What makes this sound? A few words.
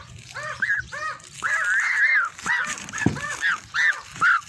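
goose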